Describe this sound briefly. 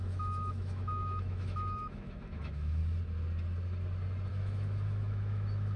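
Bulldozer's diesel engine working under changing load.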